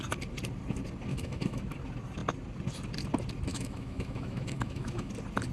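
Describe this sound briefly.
A Chihuahua chewing a piece of grilled chicken heart.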